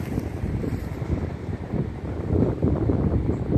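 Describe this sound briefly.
Wind buffeting a phone's microphone: a gusty, uneven low rumble.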